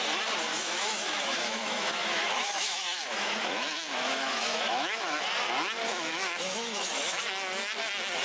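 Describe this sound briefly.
85 cc two-stroke motocross bikes racing, their engines revving hard, with the pitch rising and falling again and again as several bikes overlap.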